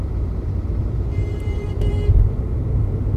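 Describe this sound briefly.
Steady low engine and road drone inside a Volkswagen Vento TSI's cabin as it drives.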